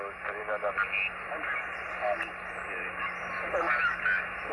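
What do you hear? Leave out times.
Xiegu X6100 transceiver's speaker receiving the busy 40 m band: hiss and garbled single-sideband voices sliding in and out of tune as the dial is turned.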